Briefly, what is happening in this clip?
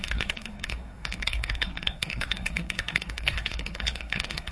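Continuous typing on a GMMK Pro custom mechanical keyboard built with tactile Boba U4T switches lubed with Tribosys 3203, an FR4 plate, plate and case foam, and Akko ASA keycaps: a steady stream of keystrokes broken by a few brief pauses.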